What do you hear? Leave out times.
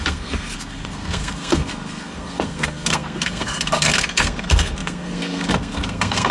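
Irregular small clicks and knocks as the wood-grain trim panel around the gear shifter is pried loose from its clips by hand.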